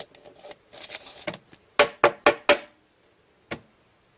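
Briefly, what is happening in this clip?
A trading card being handled and slid into a rigid clear plastic toploader: soft plastic rubbing and scraping with small clicks.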